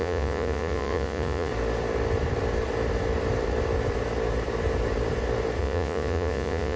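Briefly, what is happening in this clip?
A steady machine hum at an even level, like a motor or engine running.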